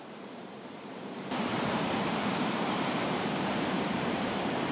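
Floodwater pouring loudly from a dam's spillway into the river during an emergency release from a flood-swollen reservoir. It is a steady, dense rush of water that jumps much louder about one and a half seconds in and then holds.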